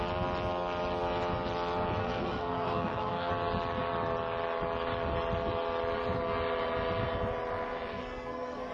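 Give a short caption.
Radio-controlled model Dornier Do 335 in flight, its propeller engine running steadily overhead.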